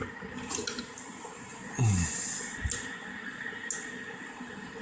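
Steady hiss of a running cooling fan, broken by a few sharp clicks and a short falling whoosh about two seconds in.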